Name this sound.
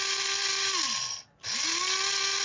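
coffee grinder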